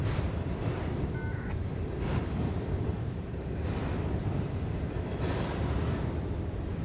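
Florida East Coast Railway freight train of intermodal cars rolling past over a steel drawbridge: a steady low rumble of wheels on rail, with a clatter every second or two as the cars' wheels cross the rail joints.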